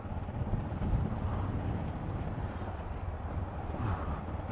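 Trail motorcycle's engine running steadily as the bike is ridden, with wind noise on the microphone.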